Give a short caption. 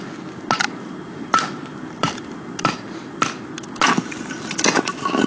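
A Schrade SCHF1 fixed-blade knife being batoned through a piece of firewood.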